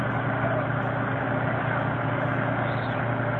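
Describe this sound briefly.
Bus's diesel engine running steadily, a low hum under a constant noisy hiss.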